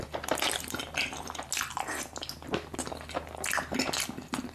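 Close-miked chewing of cheese-covered chili fries: irregular wet smacks and clicks of the mouth.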